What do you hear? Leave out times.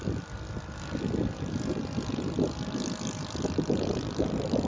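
Radio-controlled model Tiger Moth biplane flying overhead, its engine and propeller droning steadily, over a gusty low rumble on the microphone.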